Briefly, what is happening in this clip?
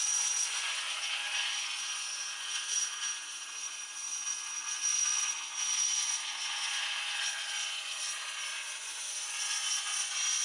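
Radio-controlled model helicopter in flight: a high, steady whine of motor and rotor blades that swells and fades as it moves about.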